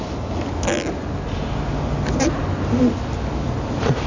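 Short squeaks and creaks of hands sliding and pressing wet tint film onto a plastic headlight lens, a couple of them around two and a half and three seconds in, over a steady low hum.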